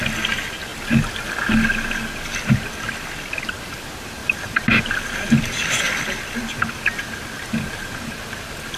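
Kayak paddles dipping and knocking as kayaks bunch together on the water, heard as a series of low, hollow knocks about a second apart; the loudest is a sharp knock about five seconds in.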